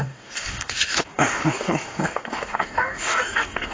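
A man laughing in runs of short pulses, rising into higher-pitched laughs near the end, with wind rumble on the microphone and a few knocks about a second in.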